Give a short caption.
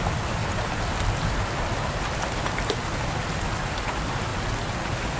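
Steady rain falling, a continuous even hiss with scattered ticks of individual drops striking a surface.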